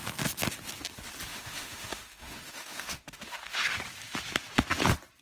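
Plastic bubble wrap crinkling and foam packing peanuts rustling as a bubble-wrapped bottle is handled and lifted out of the box, a dense run of crackles that stops about four and a half seconds in.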